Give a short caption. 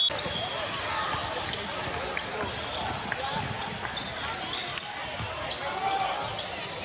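Basketball game sound in a gym: a basketball bouncing on the hardwood court as players dribble.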